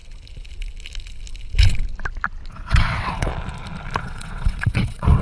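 Speargun fired underwater: a loud sharp snap about one and a half seconds in, a second sharp knock about a second later, then rushing, bubbling water.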